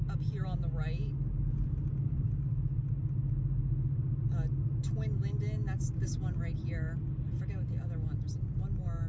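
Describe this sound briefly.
Steady low drone of engine and tyre noise from a car driving along a road, heard from inside the car.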